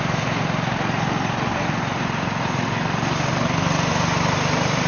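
Harbor Freight Predator 6.5 hp single-cylinder gas engine running steadily under load, driving a small tow rig that is pulling a semi tractor on a tow line.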